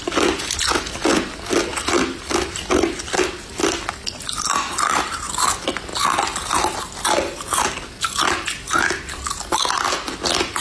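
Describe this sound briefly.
Crushed ice being bitten and chewed.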